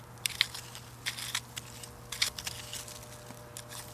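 Small hand rake and gloved hands scratching through loose dry soil while digging up Chinese artichoke tubers, with irregular crunches and clicks.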